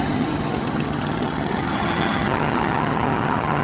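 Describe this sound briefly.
City street traffic noise.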